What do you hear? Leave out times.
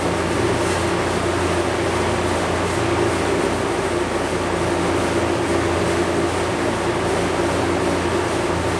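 BMW B58 turbocharged inline-six with a catless downpipe and stock exhaust, running at a constant speed on a chassis dyno: a steady drone that holds one pitch, with no rev rise.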